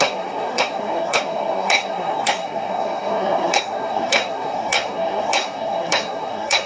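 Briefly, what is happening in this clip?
Blacksmith's hammer striking hot wrought iron on an anvil.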